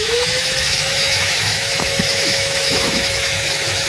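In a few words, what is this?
electric drill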